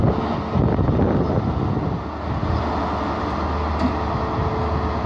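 Class 43 HST diesel power car pulling slowly past, its diesel engine running with a steady rumble over the sound of the train rolling on the rails.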